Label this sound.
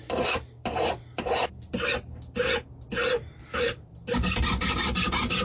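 metal file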